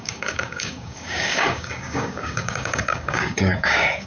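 Fingers handling the plastic case of a mini DLP projector and pressing its power button, making a scatter of light clicks and taps.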